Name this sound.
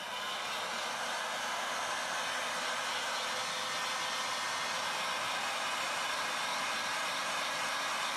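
heat gun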